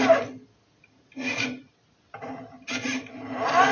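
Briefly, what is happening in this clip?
LFO-driven drawing machine's pen carriage sliding along its rail, a rasping, rubbing sound with a whine that rises and falls in pitch over each sweep. It moves in several separate passes with short silent pauses between them.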